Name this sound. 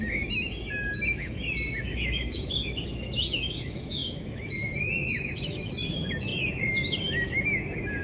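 birds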